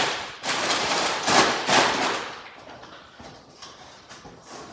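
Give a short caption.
Packaging rustling as hands rummage inside a small cardboard shipping box of snack bags.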